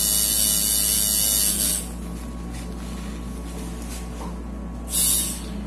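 Coil tattoo machine buzzing during light shading passes, cutting off about two seconds in, then running again in one short burst about five seconds in. A steady low mains hum continues underneath.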